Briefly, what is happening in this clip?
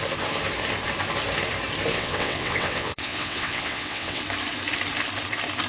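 Pork spare ribs sizzling in hot oil in a stainless steel wok.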